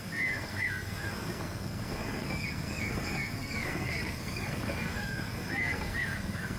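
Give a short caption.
Birds calling.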